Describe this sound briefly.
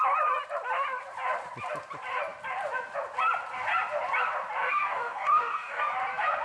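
A pack of hunting hounds baying in full cry on a hare's scent trail, many voices overlapping.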